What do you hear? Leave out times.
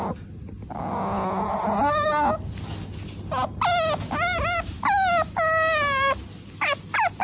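Asian small-clawed otter whining while being petted: a string of wavering, pitched squeaky calls.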